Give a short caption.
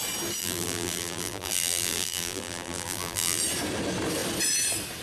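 Freight train of coal hopper cars rolling past: a steady rumble and clatter of wheels, with clacks as the trucks cross joints and high-pitched wheel squeal that comes and goes.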